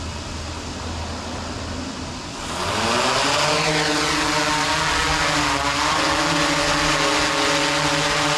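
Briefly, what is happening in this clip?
DJI Inspire 2 quadcopter motors and propellers: a quieter low hum first.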